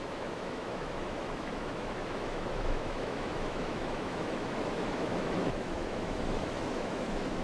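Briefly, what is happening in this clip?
Sea waves washing in over a cobble beach.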